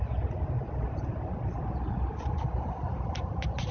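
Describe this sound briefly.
Steady low rumble of motor vehicles and traffic, with scattered short clicks and knocks.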